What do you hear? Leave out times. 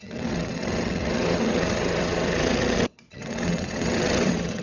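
Sewing machine running as it stitches fabric.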